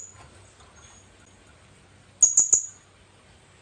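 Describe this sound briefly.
Philippine hanging parrot (colasisi) calling.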